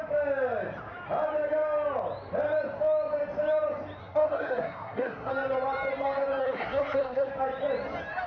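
A man's voice calling a BMX race in Spanish, with a steady tone running underneath.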